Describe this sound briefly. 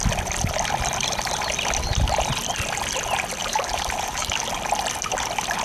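Garden fountain water trickling steadily over rocks into a terracotta basin, with occasional low rumbles underneath.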